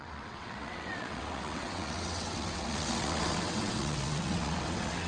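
A passing vehicle's rushing noise, swelling from about a second in and then holding.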